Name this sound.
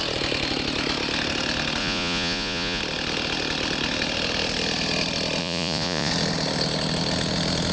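chainsaw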